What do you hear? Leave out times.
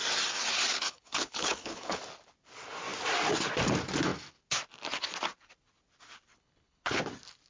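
Unpacking noise: cardboard and packing foam scraping and rustling, with thunks as metal machine parts are pulled out and set down on a table. It comes as a quick, irregular run of short knocks and scrapes.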